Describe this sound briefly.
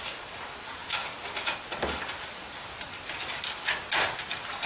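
Aftermarket grille being worked into place on a car's front end, giving light, irregular clicks and taps as it knocks against the bodywork and its mounting brackets.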